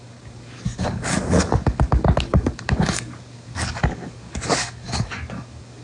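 A quick run of scratchy rustling clicks lasting about two seconds, then a few scattered single taps: objects being handled close to the microphone.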